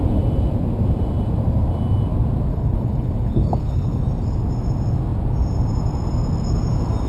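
Steady low background rumble with no voice, and a faint tick about three and a half seconds in.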